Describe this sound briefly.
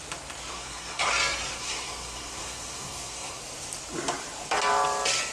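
Chips deep-frying in medium-hot oil in a steel kadhai, a steady sizzle, while a slotted metal skimmer stirs through them.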